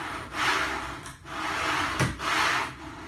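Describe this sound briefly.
3D printer Z bed being pushed up and down on its steel Z rods.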